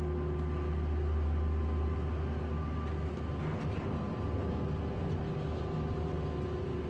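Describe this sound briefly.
Doppelmayr cabriolet gondola terminal machinery running steadily: a low rumble with several steady whining tones, and a few sharp clicks as cabins pass through the station.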